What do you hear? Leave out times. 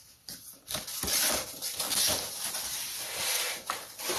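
Hands rummaging in a cardboard box and handling the metal and plastic ladder-leg parts inside it: a series of irregular rustles, scrapes and knocks.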